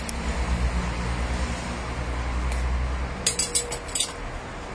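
A metal spoon clinking lightly against a ceramic bowl as a meatball is rolled in breadcrumbs: a couple of clicks near the start and a quick cluster about three and a half seconds in, over a low steady rumble.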